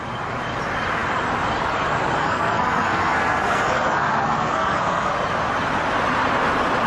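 City street traffic: cars passing on the road, the rush of tyres and engines swelling about three to four seconds in and again near the end.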